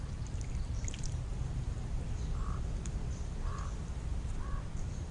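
Outdoor pond ambience under a steady low rumble. A small animal gives three short calls about a second apart, with faint high chirps and clicks earlier on.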